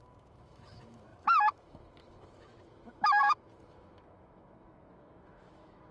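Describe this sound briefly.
Specklebelly (white-fronted) goose call blown in three short, loud bursts.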